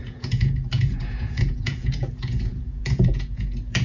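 Irregular light metal clicks and taps, several a second, as a valve spring compressor and pliers are handled on the engine's cylinder during valve removal. A low steady hum runs underneath.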